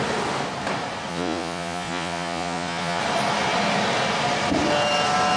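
Street traffic with a heavy vehicle going by: a steady rumble and hiss, a few light clicks, and a sharp click about four and a half seconds in. Near the end a faint steady whine joins it.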